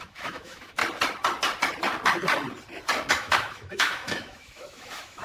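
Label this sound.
ceramic tile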